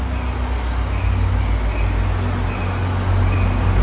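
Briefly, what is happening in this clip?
NJ Transit diesel locomotive pulling into the station, its low engine rumble growing steadily louder as it draws close and passes alongside the platform.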